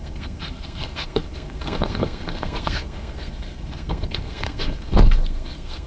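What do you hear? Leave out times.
A raccoon handling a trail camera, its fur and body rubbing against the housing close to the microphone.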